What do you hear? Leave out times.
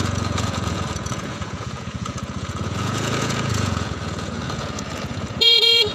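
Motorcycle engine running as it is ridden along a road, with steady road and wind noise.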